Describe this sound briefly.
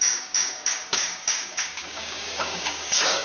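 Automated rotary-table assembly and leak-test machine running: repeated sharp mechanical clacks and knocks over a steady hiss of air.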